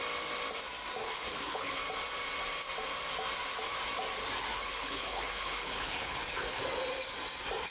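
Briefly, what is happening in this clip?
Metal lathe spinning a kettle lid while a hand-held cutting tool scrapes its surface: a steady hiss with a faint, regular tick.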